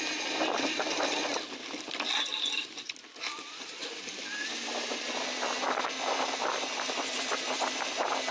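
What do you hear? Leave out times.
Bicycle being ridden along a dirt woodland trail.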